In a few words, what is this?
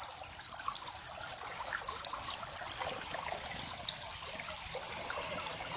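water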